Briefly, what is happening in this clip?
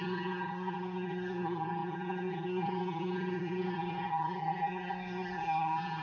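Federal Signal Thunderbolt 1003A rotating outdoor warning siren, reverse wired, sounding a steady alert tone. The tone holds one pitch throughout.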